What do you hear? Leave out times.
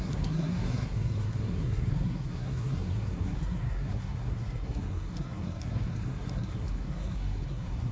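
Kittens eating wet food from a plastic tub close by.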